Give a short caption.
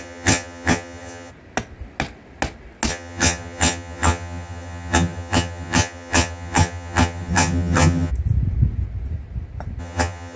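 A small hatchet chopping a wooden spoon blank against a chopping block.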